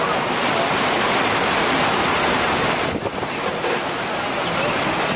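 Hurricane-force wind with driving rain: a steady, loud rush of noise, with wind buffeting the microphone. It eases a little about three seconds in.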